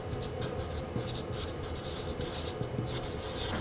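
Felt-tip marker writing on a whiteboard: faint, irregular short scratchy strokes as the letters are drawn.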